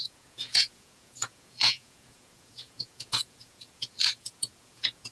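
Scattered light taps and clicks, irregular and a second or so apart, from an ink pad being dabbed along the edges of a paper element.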